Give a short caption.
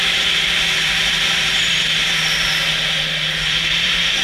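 Snowmobile engine running steadily over a constant loud hiss.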